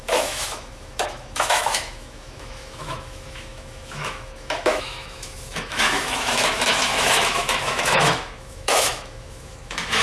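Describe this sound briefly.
Steel taping knife scraping quick-set joint compound across a drywall ceiling patch in separate short strokes.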